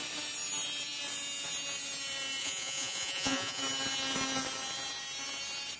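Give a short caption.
Dremel rotary tool spinning up and cutting through steel drill rod. Its high whine sags and recovers as the wheel bites into the rod.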